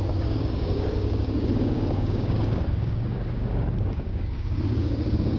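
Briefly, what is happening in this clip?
Motorcycle engine running steadily while riding along a gravel road, with wind buffeting the on-board microphone.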